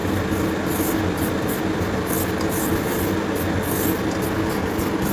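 A hand rubbing and squeezing a crumbly mix of potato and tapioca starch in a bowl: soft, irregular scratchy rustles over a steady low hum.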